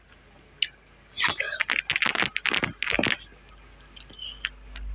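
Close-up mouth sounds picked up by an earphone microphone: a quick run of wet clicks and smacks from eating, about one and a half to three seconds in, then faint sips from a mug near the end.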